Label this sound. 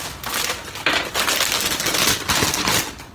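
chip bag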